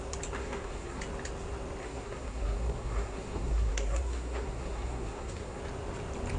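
Scattered light clicks and ticks of eating at a table, as fingers pick fried meatballs off a plate, over a faint steady hum.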